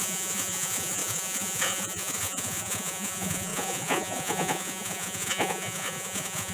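Sultanas sizzling in hot coconut oil in a metal kadai, a steady frying hiss, with a few light clinks and knocks as they are spooned out into a glass bowl.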